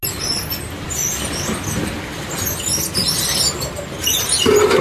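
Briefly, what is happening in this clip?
Metal wheelbarrow carrying a loudspeaker cabinet, rattling and clattering as it rolls over wooden deck boards.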